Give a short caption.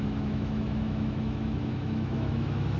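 Leyland National Mark 1 bus's turbocharged Leyland 510 six-cylinder diesel, heard from inside the saloon while the bus is driving.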